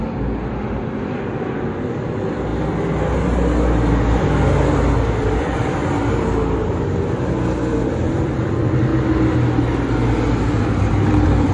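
Dirt-track race cars' engines running at speed around the oval. Several cars can be heard together, and the sound swells and fades as they pass.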